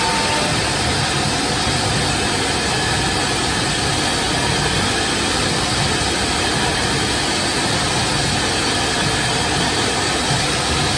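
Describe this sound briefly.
Chencan M1325AG CNC router running steadily.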